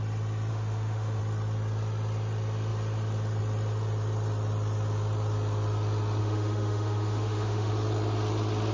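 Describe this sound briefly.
Massey Ferguson 7250 50 hp diesel tractor engine running steadily under load while pulling a 14-disc harrow through dry soil.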